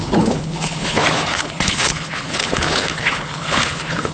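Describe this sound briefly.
Scuffs, clicks and knocks of someone clambering over metal next to a train, over a steady low electrical buzz.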